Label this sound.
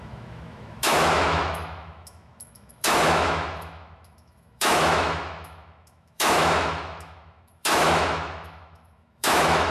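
metal clang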